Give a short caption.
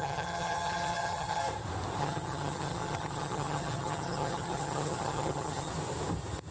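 Narrow-gauge steam train running, heard from an open carriage window: a steady rumble of the coaches with wind buffeting the microphone.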